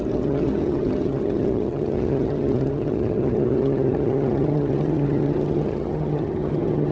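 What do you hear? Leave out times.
Ski-Doo Renegade Enduro 900 ACE Turbo snowmobile's turbocharged three-cylinder four-stroke engine running under way.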